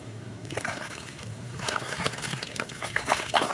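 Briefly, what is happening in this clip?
Hands splashing and sloshing in shallow muddy water among grassy plants, in a series of irregular short bursts.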